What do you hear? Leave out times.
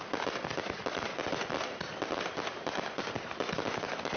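Aerial fireworks display.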